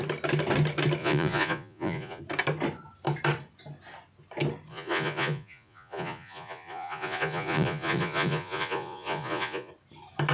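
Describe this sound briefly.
Black straight-stitch sewing machine stitching in short runs: rapid, even needle ticking over a low hum, stopping and starting several times as the fabric is turned along a curved seam.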